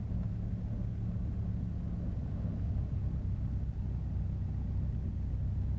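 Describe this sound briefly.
Mooney's piston engine and propeller running steadily at low power, a constant low drone heard inside the cockpit during the landing.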